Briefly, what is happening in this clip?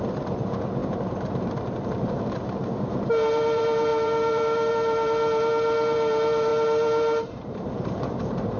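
Alco WDM-3D diesel locomotive's horn sounding in repeated blasts at about 100 km/h.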